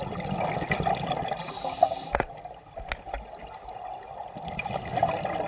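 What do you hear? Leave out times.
Scuba regulator breathing underwater.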